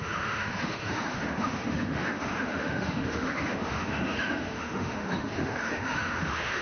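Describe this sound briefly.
Norfolk Southern freight train of coil cars loaded with steel coils rolling past, its steel wheels running steadily on the rails.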